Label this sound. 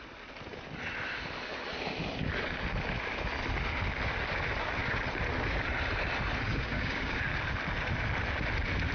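mountain bike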